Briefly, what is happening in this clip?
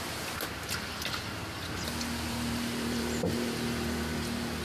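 Hands washing rice in water in an aluminium basin.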